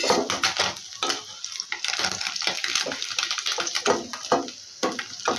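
Small fish frying in hot mustard oil in a kadhai, the oil sizzling and crackling, with a metal spatula clicking and scraping against the pan as the fried fish are lifted out.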